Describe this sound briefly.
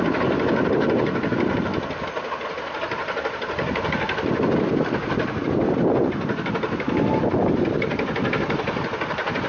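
Vale of Rheidol narrow-gauge 2-6-2 tank steam locomotive No. 9 working a passenger train, its exhaust beating in a steady chuff, with rumble from the wheels on the rails.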